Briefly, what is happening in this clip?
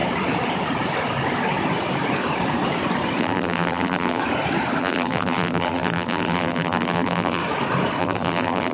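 Steady rush of wind over a camera mounted outside under the wing of a single-engine light airplane in level flight, with the engine and propeller drone underneath. It stays even, with no change in pitch or level.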